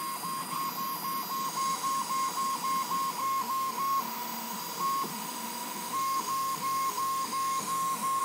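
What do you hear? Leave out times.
Creality 3D printer's stepper motors whining as the print head lays down the first layer.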